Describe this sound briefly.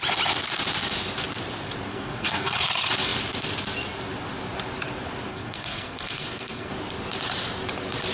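Airsoft electric guns (AEGs) firing full-auto in short bursts.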